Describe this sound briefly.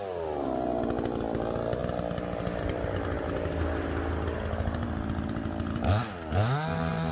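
Battery-powered chainsaw cutting through a dead tree trunk near its base. The motor's whine sags lower under load in the cut.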